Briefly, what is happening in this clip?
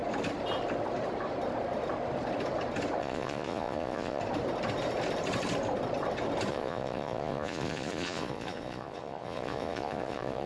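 Cabin noise of a Scania K320IA articulated bus under way at speed: steady engine and road noise with fast rattling from the interior.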